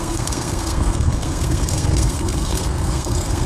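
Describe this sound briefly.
Bicycle rolling along a paved pavement: a constant low rumble with frequent rattling clicks from the ride over the paving.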